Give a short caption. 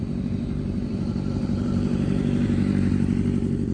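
Several sport motorcycle engines running at walking pace, held near idle with small throttle changes.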